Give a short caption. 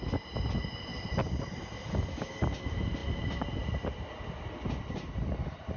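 Class 387 Gatwick Express electric multiple unit running past along the platform: a steady high electric whine of several pitches over the rumble and irregular clicking of the wheels on the track.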